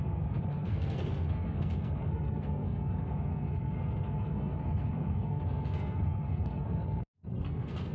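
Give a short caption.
Transjakarta bus in motion, heard from inside the cabin.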